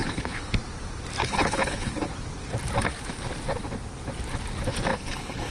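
Irregular knocks and clatter over a low rumble: handling noise aboard a bass boat.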